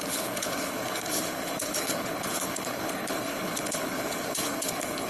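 Craft knife blade scraping a stick of orange chalk, light scratchy ticks over a steady background hum, with a few sharper clicks near the end.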